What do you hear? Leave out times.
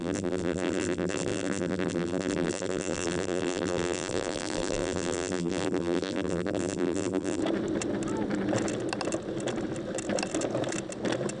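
Mountain bike in motion, heard close up on an action camera carried on the ride: steady rolling and wind noise with constant rattling clicks.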